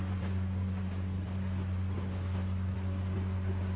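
Small boat's outboard motor running steadily at low speed, a constant low hum, with wind on the microphone and water rushing along the hull.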